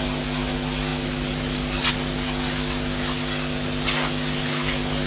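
Steady electrical hum and hiss from a live webcam's audio feed, with two brief brighter swishes, about one and a half and three and a half seconds in.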